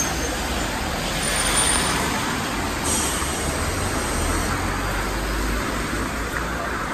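Steady city street traffic noise: cars passing, with a deep rumble that swells a little around the middle.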